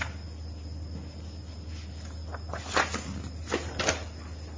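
A few short rustles and scrapes of a sheet of paper being handled, the loudest about two and a half and three and a half seconds in, over a steady low hum.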